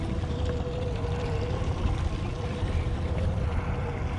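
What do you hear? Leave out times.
Minn Kota electric trolling motor whining steadily on spot lock, its pitch wavering slightly, under a steady low rumble of wind on the microphone.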